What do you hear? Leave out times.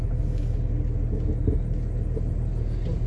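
Van driving slowly over a rough grass track, heard from inside the cabin: a steady low engine and road rumble, with a few short knocks now and then.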